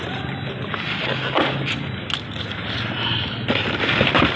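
Mango saplings' leaves and the cardboard box rustling as the plants are handled and one is lifted out, with a single sharp click about one and a half seconds in and a denser stretch of rustling after about four seconds.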